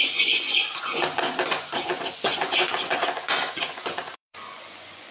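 Metal spoon scraping and clinking against a steel kadai while stirring frying onions and chillies, a quick run of clicks and scrapes. It cuts off about four seconds in, leaving a faint steady hiss.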